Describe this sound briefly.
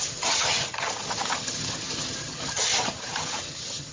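Dry cement clumps crushed between the fingers and sifted onto a heap of powder: gritty crackling and soft hissing of falling powder.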